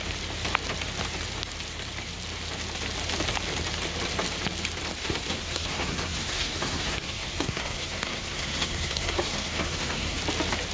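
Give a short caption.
Hailstorm pelting down: a dense, steady patter of small ticking impacts mixed with rain.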